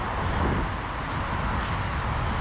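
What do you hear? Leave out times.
Outdoor road traffic noise.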